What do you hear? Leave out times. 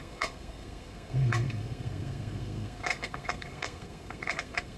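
Custom magnetic Rubik's Clock being worked in a speed solve: irregular sharp clicks as its pins are pushed and its dials turned, the magnetic pins snapping to one side or the other.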